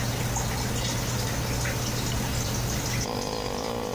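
Multimeter continuity tester buzzing once for about a second near the end, a steady flat buzz that signals the probes are touching two points joined by the same trace. Before it, only a low steady hum.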